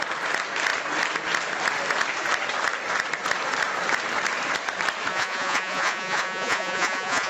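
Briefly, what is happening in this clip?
A theatre audience applauding steadily, a dense crowd of clapping hands without a break.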